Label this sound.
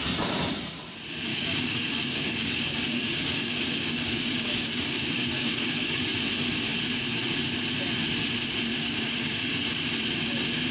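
steam locomotive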